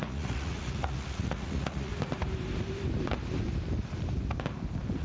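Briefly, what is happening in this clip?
Aerial firework shells bursting: an irregular string of sharp bangs and crackles, with a steady low rumble underneath.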